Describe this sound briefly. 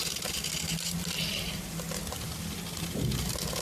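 Utility knife blade carving a bar of white soap: quiet, crisp crackling as shavings break off, in two spells with a pause between.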